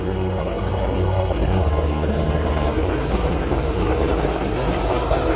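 Air-sea rescue helicopter flying low overhead: a loud, steady drone of turbine and rotors with a fast, even rotor beat.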